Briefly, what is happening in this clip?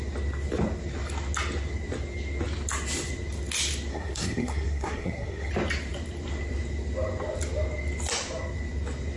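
Close-miked chewing of firm, unripe Indian mango, with irregular sharp crunches and wet mouth sounds, over a steady low hum.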